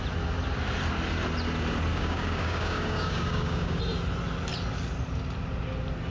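Steady low rumble of road traffic, with a few faint light ticks.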